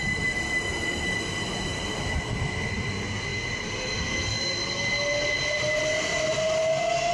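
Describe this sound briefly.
A pair of Class 387 Electrostar electric multiple units pulling away, their traction motors whining and rising steadily in pitch as the train gathers speed.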